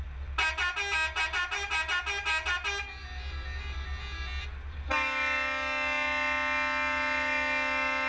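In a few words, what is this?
truck horn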